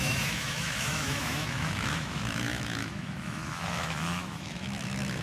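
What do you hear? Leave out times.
Motocross bikes racing past on a dirt track, engines revving up and falling back again and again as the riders work through the gears.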